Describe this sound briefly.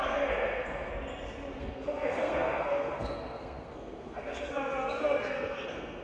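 Indoor handball game in a large, echoing sports hall: the ball bouncing on the wooden floor, short high shoe squeaks, and players calling out.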